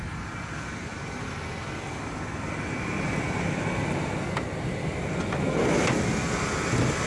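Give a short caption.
1998 Chevrolet Silverado engine cold-started after sitting about a week.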